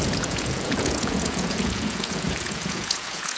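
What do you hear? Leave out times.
Heavy rain with thunder.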